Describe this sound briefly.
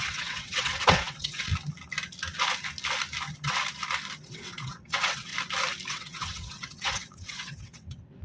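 Aluminium foil crinkling and crackling as hands fold and crumple it tightly around a whole chicken.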